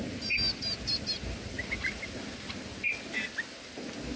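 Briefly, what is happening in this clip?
Bulbuls at the nest chirping.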